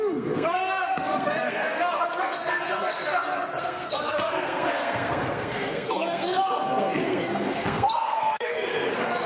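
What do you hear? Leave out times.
Live game sound in a gymnasium: a basketball being dribbled on a hardwood court, sneakers squeaking, and players' voices ringing in the large hall.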